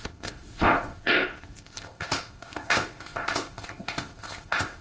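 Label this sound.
playing cards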